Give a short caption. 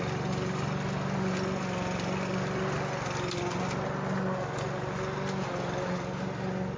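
Walk-behind petrol rotary lawn mower running steadily while cutting grass.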